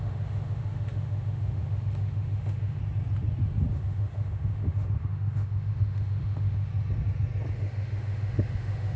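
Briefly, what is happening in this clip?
Tosa Kuroshio Railway diesel railcar running, heard from on board: a steady low engine rumble with rising rolling noise.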